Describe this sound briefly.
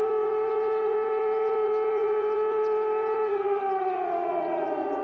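Civil-defence air-raid siren sounding a long, steady tone.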